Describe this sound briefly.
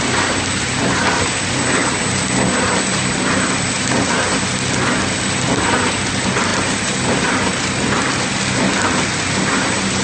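Horizontal flow-wrap packaging machine running as it wraps biscuits in clear film.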